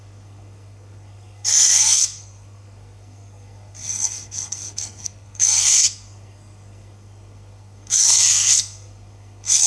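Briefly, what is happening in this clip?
Knife cutting a raw sweet potato on a wooden chopping block.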